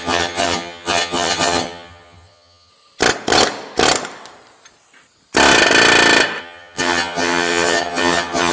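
Pneumatic air hammer run against a row unit's pivot. It fires in short trigger bursts, pauses twice, then runs for about a second and finally in a longer stretch broken by brief gaps near the end.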